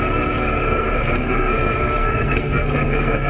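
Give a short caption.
Peugeot 208 R2 rally car's 1.6-litre four-cylinder engine, heard from inside the stripped cabin, driven hard on a stage: the revs climb and drop again at several gear changes, over steady road and tyre noise.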